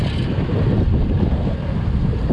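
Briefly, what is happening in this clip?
Wind buffeting the camera's microphone in a loud, steady low rumble, with a Honda Unicorn's single-cylinder motorcycle engine running underneath as it rides slowly.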